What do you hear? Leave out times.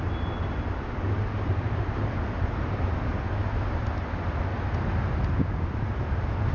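Long freight train of double-stack container cars rolling across a rail bridge: a steady rumble with a strong low hum and a few faint high ticks.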